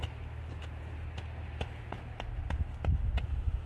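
Snow crunching in a gloved hand as a snowball is packed: a string of irregular small crackles, with a few dull thumps about three seconds in, over a low rumble of wind on the microphone.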